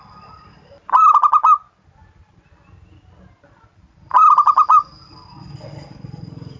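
Zebra dove (perkutut) cooing: two quick runs of about six clipped staccato notes each, the first about half a second in and the second some three seconds later.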